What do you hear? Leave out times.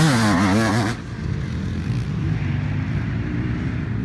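Dirt bike engines revving up and down through the gears as bikes ride the motocross track.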